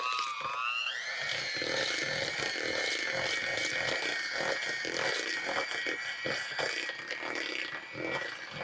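Electric hand mixer running with its beaters in thick refried beans: a steady motor whine that rises in pitch about a second in and then holds, with the beaters rattling against the bowl.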